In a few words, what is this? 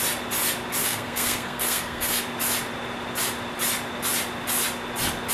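spray can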